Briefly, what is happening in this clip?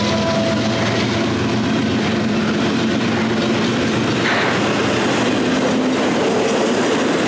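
Double-stack intermodal container cars rolling past close by: a loud, steady rumble and clatter of steel wheels on rail.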